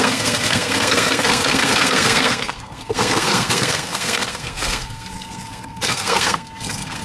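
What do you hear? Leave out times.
Ice cubes poured from a plastic bag into an aluminium ice-box tank, rattling and crackling steadily, with the bag crinkling.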